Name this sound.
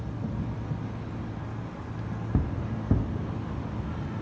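fireworks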